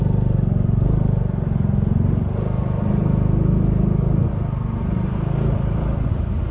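Kawasaki Fury 125 underbone motorcycle's single-cylinder engine running steadily as it is ridden at low speed, its note easing off slightly about four and a half seconds in.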